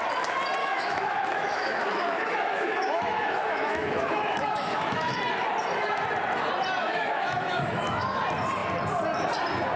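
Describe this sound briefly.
A basketball dribbled on a gym's hardwood court during play, against steady chatter and calls from many voices in the crowd.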